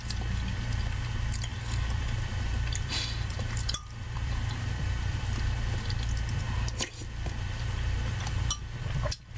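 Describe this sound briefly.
Close-miked eating sounds from soup in a ceramic mug: spoon clinks, slurping and chewing, with scattered sharp clicks. A loud, steady low hum runs underneath.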